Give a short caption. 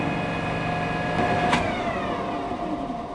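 A metal-cutting bandsaw cuts through round bar stock with a steady, rough noise.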